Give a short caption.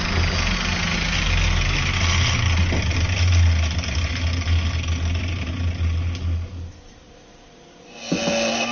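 An angle grinder spinning down after being switched off.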